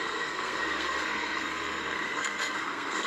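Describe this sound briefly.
City street traffic ambience, played through computer speakers and re-recorded.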